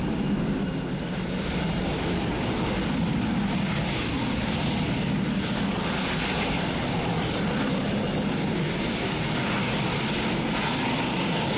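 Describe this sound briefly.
Eurofighter Typhoon's twin EJ200 turbofan engines running at low taxi power: a loud, steady jet whine with high whistling tones over a rushing hiss.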